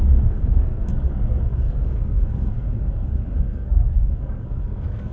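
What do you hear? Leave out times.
Steady low rumble of a car driving, its road and engine noise heard from inside the cabin.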